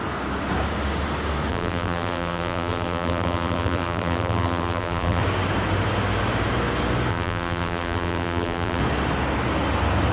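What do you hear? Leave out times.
Road traffic ambience.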